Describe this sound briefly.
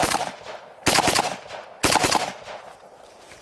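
Inter Ordnance STG-2000C, a Kalashnikov-pattern rifle in 7.62x39, firing.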